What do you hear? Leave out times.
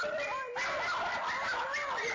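Several caged dogs barking and yapping over one another without a break.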